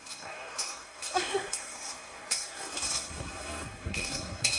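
Person drinking noodle broth straight from a glass bowl held to the mouth, with several light clinks of the glass. In the second half there is low rumbling gulping and handling noise close to the microphone.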